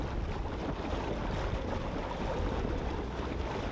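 Steady wind noise and water rushing past the hull of a small sailboat sailing upwind with its engine off.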